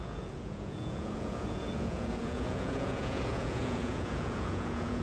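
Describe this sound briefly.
City bus pulling away and driving past.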